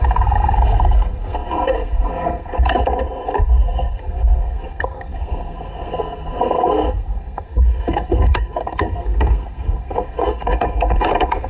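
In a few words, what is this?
sailboat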